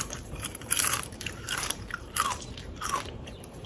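Doritos tortilla chips being chewed: a run of irregular, crisp crunches, thinning out near the end.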